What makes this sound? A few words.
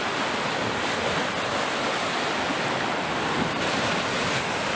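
ocean waves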